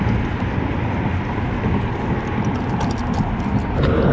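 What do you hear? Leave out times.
Road traffic on a bridge.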